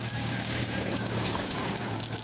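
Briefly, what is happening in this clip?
A small truck drives past and moves away up the road.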